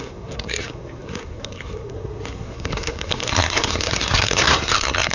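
Crunchy taco-flavour Doritos tortilla chips being chewed, with sparse crackles. About three and a half seconds in, a denser, louder crackling starts as the chip bag is handled.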